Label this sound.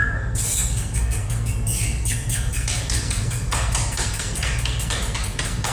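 whistling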